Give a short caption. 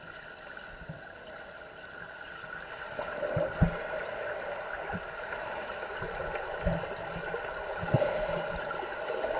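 Swimming-pool water heard from a microphone underwater: a steady, muffled hiss and gurgle, with a few scattered sharp knocks and clicks.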